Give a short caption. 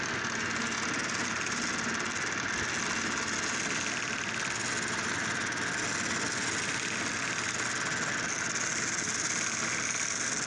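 Electric wood lathe running with a steel chisel cutting a spinning wooden mortar blank: a steady hissing cut over the motor's hum, a light finishing pass that smooths the surface.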